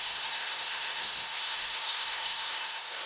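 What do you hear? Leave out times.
Handheld electric marble cutter cutting through a ceramic wall tile: a loud grinding hiss over a steady motor whine.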